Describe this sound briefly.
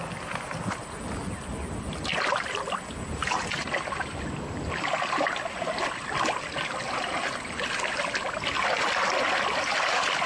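Hands and legs splashing and sloshing through shallow muddy water while groping in the mud by hand for fish, in irregular surges with a few sharp knocks.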